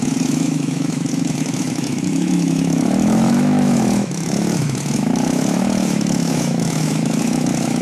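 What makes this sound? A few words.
ATV engine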